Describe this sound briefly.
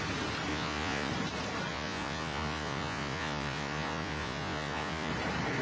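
A steady engine running under a loud, even rush of water jetting from a hose and washing across the deck.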